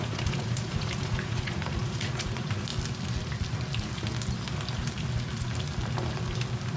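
Battered chicken karaage frying in shallow oil, heated to 160 °C, in a frying pan: a steady sizzle with scattered crackles and pops. The coating is already fairly crisp.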